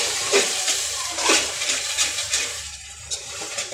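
A spoon stirring and scraping fried onions and tomatoes in a metal pot, repeated strokes over a steady sizzle of hot oil; it goes quieter about three seconds in.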